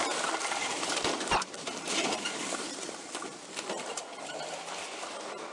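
Rustling, scraping and clatter of a body-worn camera and gear as the wearer hurries over grass and brush carrying a stick-type spike strip, with many small clicks and one sharp knock a little under one and a half seconds in. The noise is loudest at first and eases off toward the end.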